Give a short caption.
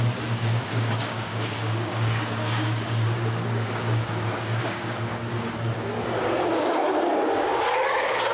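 Race trucks' diesel engines running past on a circuit: a loud, steady low drone.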